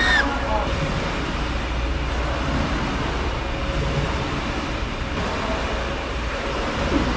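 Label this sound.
penguin chick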